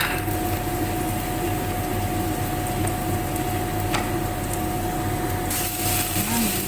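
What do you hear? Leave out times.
Sliced onions sizzling in oil in a frying pan, with a couple of light knocks.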